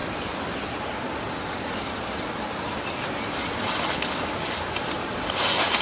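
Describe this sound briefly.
Outdoor ambience with a steady high-pitched insect drone.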